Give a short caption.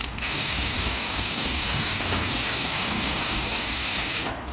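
Aerosol can of black spray paint hissing in a series of bursts.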